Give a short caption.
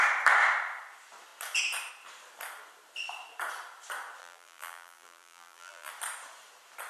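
Table tennis ball clicking off bats and the table in rallies, sharp pinging hits at irregular spacing.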